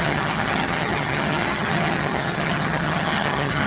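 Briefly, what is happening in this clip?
Pharmech TC 700 tablet counting and filling machine running.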